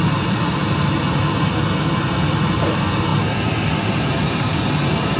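Pink test noise played through a Harbinger V2408 8-inch powered PA speaker: a steady, even hiss at constant level.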